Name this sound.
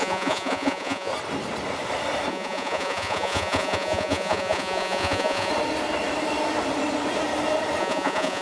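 freight train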